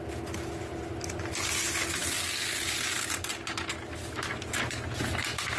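Paper and sheets rustling and crinkling with scattered light clicks and taps, loudest in a burst about one and a half to three seconds in, as a freshly pressed comic book is unwrapped from its boards and silicone release paper. A low steady hum runs underneath.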